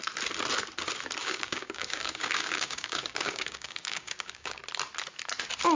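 Baking paper crinkling and rustling as cured silicone molds are peeled off it: a continuous run of fast, dry crackles.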